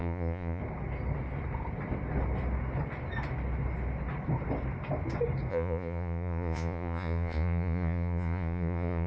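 A train running at speed, heard from inside the passenger carriage: a steady low rumble with scattered light clicks and rattles.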